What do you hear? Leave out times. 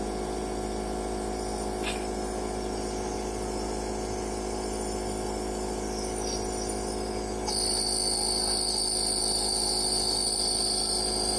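Nebulizer compressor running steadily.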